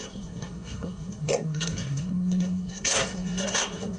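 Small clicks and taps of a fish tape and wire being handled and twisted together at a hole in a steel chassis frame, with the sharpest clicks about one and a half and three seconds in, over a steady low hum.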